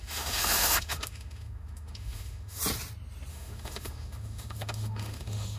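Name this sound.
cordless drill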